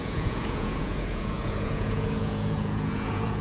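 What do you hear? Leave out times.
Roadside traffic noise.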